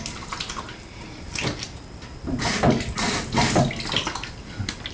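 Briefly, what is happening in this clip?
Hands splashing water onto the face over a bathroom sink, rinsing off after a shave.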